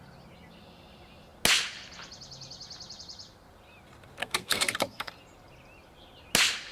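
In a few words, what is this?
rifle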